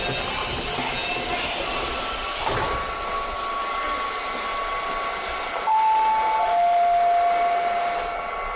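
Renewed Keio 1000 series train's VVVF inverter and traction motors whining under the rumble of the running train. About six seconds in the whine jumps louder and steps down through two lower tones, with a short knock near three seconds.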